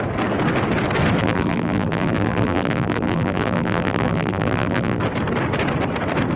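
Steady wind noise over the microphone of a Honda Click 125i scooter cruising at about 55 to 60 km/h, with the ride's road and engine noise underneath.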